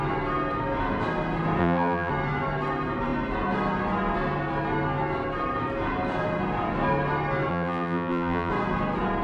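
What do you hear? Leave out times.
Change ringing on the ring of twelve church bells at St Sepulchre-without-Newgate, a 28-2-16 cwt ring with the tenor in C#. The bells strike one after another in a continuous, even stream of overlapping tones.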